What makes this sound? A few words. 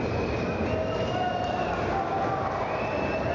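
horse hooves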